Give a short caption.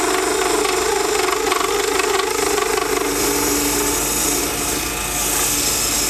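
Benchtop lathe running while a hand-held turning gouge cuts a spinning cast acrylic resin blank, peeling off shavings.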